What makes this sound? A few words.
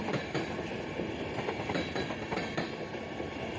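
passenger train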